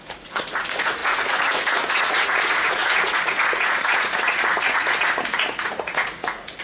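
Small audience applauding. The clapping starts about half a second in, holds steady, then thins out to a few scattered claps near the end.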